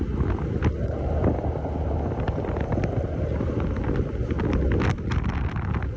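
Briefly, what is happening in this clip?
Wind rushing over the microphone with a Yamaha motor scooter's engine and road noise as it rides at low speed.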